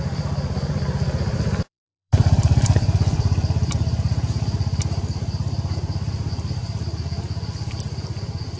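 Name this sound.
engine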